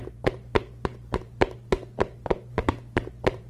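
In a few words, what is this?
tapping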